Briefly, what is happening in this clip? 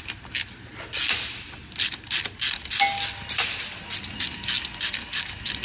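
Socket ratchet clicking as it undoes a bolt on the gearbox bellhousing, a stage of removing the gearbox for a clutch change.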